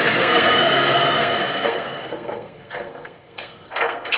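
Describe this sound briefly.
Cordless drill drilling through the sheet steel of the hood's inner panel.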